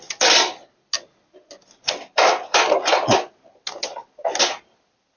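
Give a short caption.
Parts of a small water pump and its pipe fittings being handled and fitted: irregular clicks, knocks and short scrapes with brief silences between.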